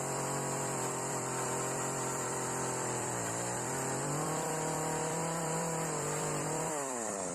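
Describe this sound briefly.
Petrol chainsaw running and cutting wood, starting abruptly. It revs up and drops back again and again as the engine speed changes through the cuts.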